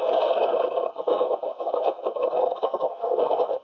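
Shortwave radio static: a narrow-band hiss that crackles and flickers unevenly, as heard on a numbers-station receiver recording.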